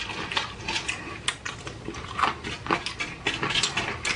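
Close-up crunching and chewing of crispy fried chicken: an irregular run of sharp crackles and clicks.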